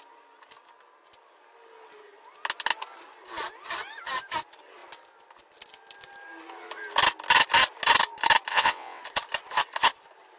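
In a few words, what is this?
impact driver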